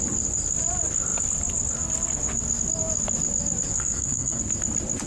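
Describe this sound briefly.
Crickets trilling steadily in a high, rapidly pulsing chorus.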